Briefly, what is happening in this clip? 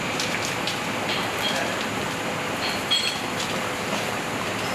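Steady rushing noise of a commercial pasta cooker at a rolling boil, with the kitchen extraction running, and a few light clicks along the way.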